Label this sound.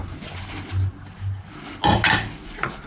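drill press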